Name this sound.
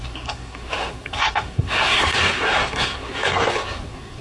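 scissors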